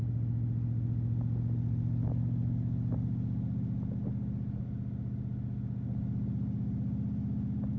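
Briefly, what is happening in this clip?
1974 Corvette's V8 running through its side pipes as the car cruises, a loud, steady low drone with small shifts in pitch, heard from inside the open cockpit with the top off.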